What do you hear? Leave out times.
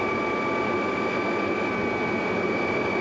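Helicopter turbine and rotor noise, a steady rush with a high, even whine.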